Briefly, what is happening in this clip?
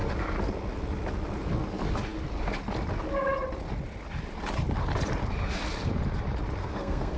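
Wind buffeting the camera microphone over the rumble of mountain-bike tyres on a wet gravel trail, with frequent knocks and rattles from the bike over bumps.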